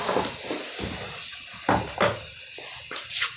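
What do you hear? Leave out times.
A thump as a plastic stool is set down on the floor.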